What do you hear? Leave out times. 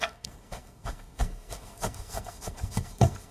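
Wet paste of boiled trout pellets being mixed and worked in a container: irregular soft clicks and knocks.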